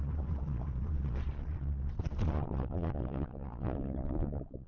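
Wind buffeting the microphone and water spray rushing and slapping as a towed inflatable tube skims fast over a lake. Near the end the camera goes into the water and the sound drops suddenly to a duller, quieter wash.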